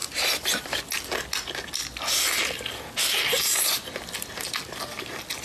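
Close-up eating sounds of braised pork knuckle: chewing and biting with many sharp clicks and smacks. About two and three seconds in come two longer, louder noisy stretches as the knuckle is torn apart by hand.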